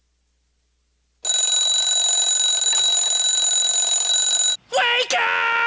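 Alarm clock ringing: it starts suddenly about one and a half seconds in, rings steadily for about three seconds and cuts off. A short burst of a voice follows near the end.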